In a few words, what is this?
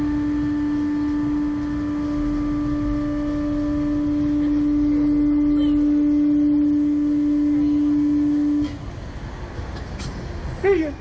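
ride machinery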